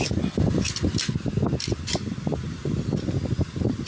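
Metal parts of a homemade airgun being handled and worked on: irregular sharp clicks and knocks, several a second, over a steady low rumble.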